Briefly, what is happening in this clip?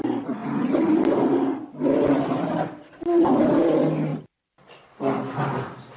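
Polar bear roaring: about five rough roars with short breaks between them.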